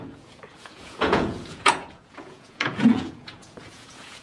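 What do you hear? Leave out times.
Goat kids moving about in a straw-bedded wooden shed: steady rustling and small clicks.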